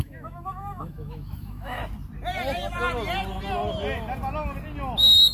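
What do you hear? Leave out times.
Distant voices of players and onlookers calling out.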